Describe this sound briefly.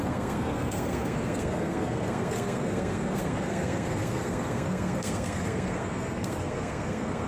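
Steady road traffic noise from buses and cars, a continuous low rumble, with a few faint scattered ticks.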